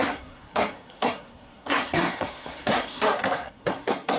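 A skateboard's wooden deck being knocked hard against a concrete floor, about a dozen sharp wooden knocks at an irregular pace with a short pause in the middle. Each knock echoes under the bandstand's roof.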